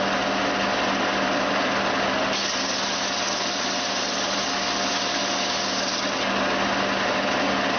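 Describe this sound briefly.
Peugeot benchtop belt sander running steadily.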